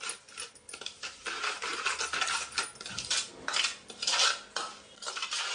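Steel spoon stirring and scraping a wet spice paste around a stainless steel bowl: irregular, repeated scrapes and light clinks of metal on metal.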